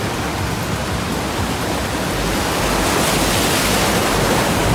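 Surf breaking and washing over shore rocks in a continuous loud rush of water. It swells louder about three seconds in, then cuts off abruptly near the end.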